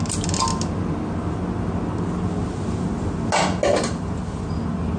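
Kitchenware clinks and knocks as eggs are tipped from a small bowl into a blender jar. There are a few light clinks about half a second in, then two sharp knocks about three and a half seconds in.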